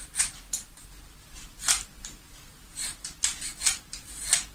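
Vegetable peeler shaving slivers off a peeled ginger root: a series of faint, short, high-pitched scrapes at an uneven pace, about two a second.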